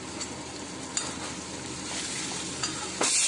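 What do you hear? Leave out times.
Vegetables sizzling as they fry in a pan, with faint scrapes of a slotted spoon stirring them.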